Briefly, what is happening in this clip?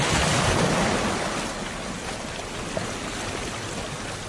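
Sea waves washing onto a rocky shore.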